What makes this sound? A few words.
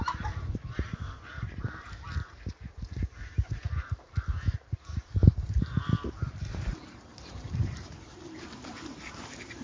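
goose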